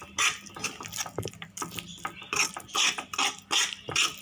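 Stainless steel slotted spatula scraping and clicking against the pan while stirring roasted cashews and raisins into thick carrot halwa: an uneven run of short scrapes and clicks.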